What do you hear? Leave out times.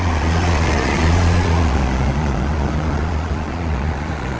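City street traffic: vehicles passing and engines running.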